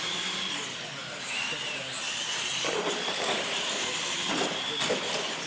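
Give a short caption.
Radio-controlled monster trucks racing on a concrete floor, their motors and drivetrains whining and rising and falling in pitch with the throttle, with a few knocks from the trucks.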